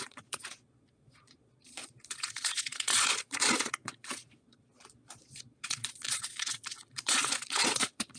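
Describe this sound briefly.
Trading-card packaging being torn open.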